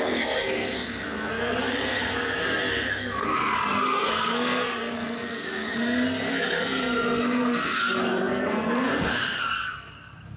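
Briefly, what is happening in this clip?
Car tires squealing continuously on a concrete parking deck as the car spins donuts.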